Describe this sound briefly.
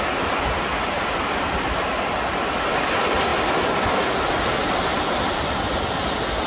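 Ocean surf washing onto the shore as a steady rush.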